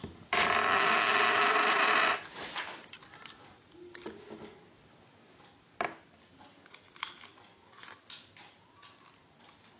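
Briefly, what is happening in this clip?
Plastic clicks, taps and rattles of a Beyblade launcher and grip being handled and fitted together.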